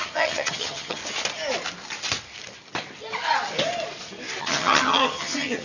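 Children's voices shouting and calling out over one another, with a few sharp knocks, the loudest about five seconds in.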